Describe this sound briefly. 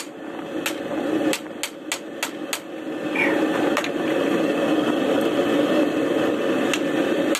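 Blacksmith's hand hammer striking red-hot steel on an anvil, forging a tong blank.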